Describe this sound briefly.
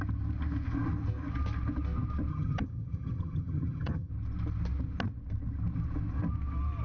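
Wind buffeting the microphone and water rushing along the hull of a racing yacht heeled under sail, a heavy steady rumble.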